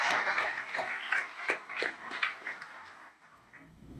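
Audience applause, many hands clapping, thinning out and dying away about three seconds in; a faint low hum follows near the end.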